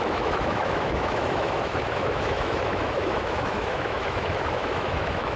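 Steady pattering and splashing of a large school of ladyfish breaking the surface of the bay, like rain on water, with many small splashes scattered through it.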